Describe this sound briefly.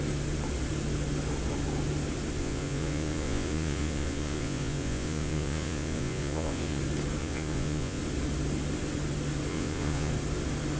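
Steady low hum with a rumble beneath it, unbroken throughout, with a handful of faint clicks and light knocks.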